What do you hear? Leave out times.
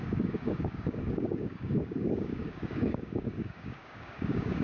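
Gusty wind blowing across the camera microphone, a low, uneven noise that swells and drops.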